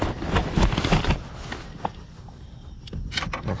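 Rustling and knocking close to the microphone as the wearer moves about on the boat deck, loudest in the first second and a half. A few sharp clicks come near the end.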